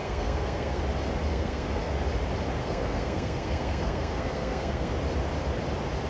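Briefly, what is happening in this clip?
Steady low outdoor rumble with no clear events.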